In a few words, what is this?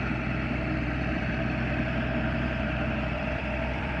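diesel locomotive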